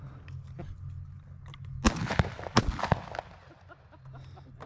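A quick volley of about four 12-gauge shotgun shots at flying doves, each a sharp crack, fired within a little over a second about two seconds in.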